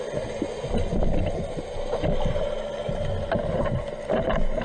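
Underwater sound picked up through a camera's waterproof housing while spearfishing. There is a steady low hum, then irregular dull thumps and knocks from water moving and gear bumping, loudest about a second in, with a few sharp clicks near the end.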